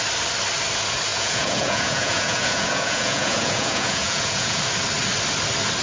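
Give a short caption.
High-pressure water jet hissing as it sprays onto a motorcycle, driven by a homemade washer pump made from an old refrigerator compressor, with a low steady hum underneath.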